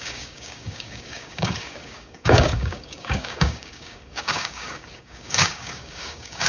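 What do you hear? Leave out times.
Kitchen knife chopping sweet potato leaves.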